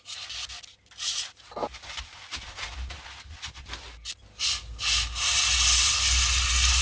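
Hand scrubbing of a rusty rear wheel hub face, cleaning off corrosion: a few short scrapes and knocks at first, then steady rubbing from about five seconds in.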